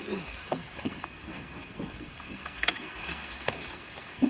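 Choppy water lapping around a kayak, with wind on the microphone and scattered light knocks and taps.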